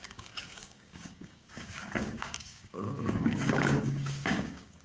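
Hands handling a sneaker and its paper swing tag: rustling with a few sharp clicks, and a louder stretch in the second half with a low steady hum underneath.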